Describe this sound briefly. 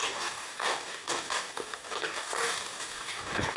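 Plastic blister packaging of a die-cast toy car pack being handled and pried open by hand: scattered crackles, crinkles and sharp plastic snaps in irregular clusters, with short pauses between.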